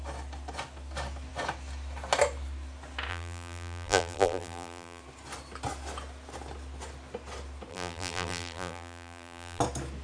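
A screwdriver backing screws out of the underside of a metal radio cabinet, with scattered scrapes and a few sharp knocks as the cabinet shifts on the wooden workbench.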